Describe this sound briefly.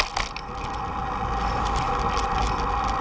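Wind rushing over the microphone of a camera riding on a moving bicycle, over the rumble of tyres on pavement, with scattered clicks and rattles from the bike over bumps in the path.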